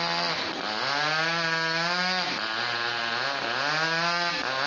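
Two-stroke chainsaw revving in a run of bursts about a second long, its pitch sagging between them as it cuts tree limbs.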